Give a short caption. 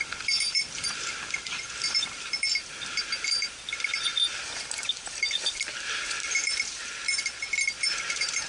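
A hunting dog's collar bell jingling in quick, irregular clusters as the dog works through the scrub.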